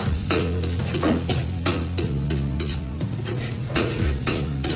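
Stir-frying in a metal wok: the food sizzles steadily in hot oil while a metal ladle scrapes and knocks against the wok again and again.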